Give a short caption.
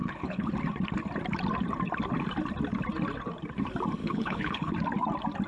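Scuba breathing heard underwater: a continuous muffled rush of regulator airflow and exhaled bubbles.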